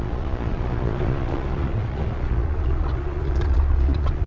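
Boat under way: a steady low engine hum under the rush of the wake and wind. The sound cuts out completely for an instant near the end, then the steady rushing carries on.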